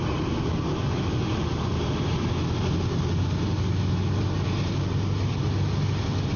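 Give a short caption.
Cab interior of a Class 52 'Western' diesel-hydraulic locomotive on the move: its twin Maybach V12 diesel engines running with a steady low drone, along with the running noise of the train on the track.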